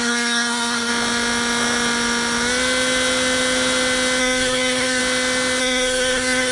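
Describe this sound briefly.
Electric motor and propeller of a Dynam Hawk Sky RC plane in flight, heard from a camera mounted on the plane: a steady buzzing whine. Its pitch steps with throttle changes.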